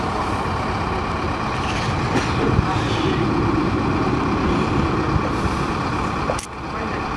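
Heavy diesel engine of a truck-mounted mobile crane running steadily under load, with a single sharp knock about six and a half seconds in.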